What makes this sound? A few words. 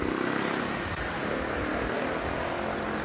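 car door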